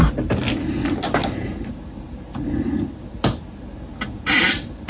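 Scattered small clicks and taps as a soldering iron tip and a circuit card are handled while desoldering a battery leg, with a short, louder burst of noise about four and a half seconds in.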